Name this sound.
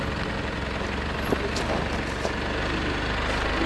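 ute engine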